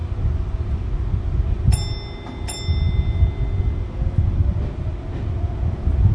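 Sotetsu electric train running into a tunnel, heard from inside the cab: a steady low rumble of the running train. About two seconds in, two short bell-like dings sound less than a second apart, each ringing briefly.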